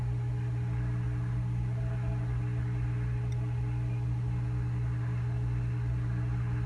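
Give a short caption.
Hot air rework gun blowing at a low air setting onto a BGA chip to melt its solder for removal.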